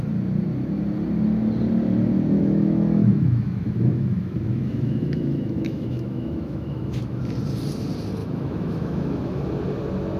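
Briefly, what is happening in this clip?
An engine running steadily.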